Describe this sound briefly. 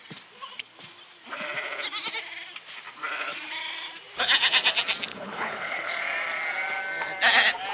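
Sheep bleating: a series of wavering calls.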